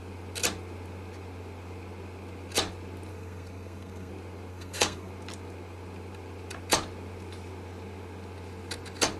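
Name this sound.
chisel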